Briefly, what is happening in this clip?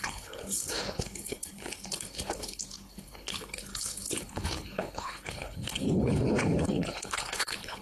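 Close-miked mouth sounds of licking, sucking and biting a gummy candy on a stick: irregular wet smacks and sticky clicks.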